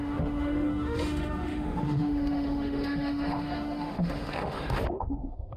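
Sea water sloshing and splashing around a snorkeler and a GoPro held at the surface, under a steady low hum that stops about four seconds in. About five seconds in, a splash as the camera plunges under the water, and the sound turns muffled.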